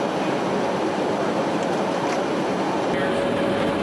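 Steady cabin noise of a Boeing E-3 Sentry AWACS in flight, a loud even rush of engines and airflow. About three seconds in, the sound changes at a cut to a deeper rumble with a faint steady hum.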